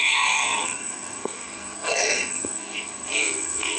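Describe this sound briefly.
Insects making a steady high-pitched drone.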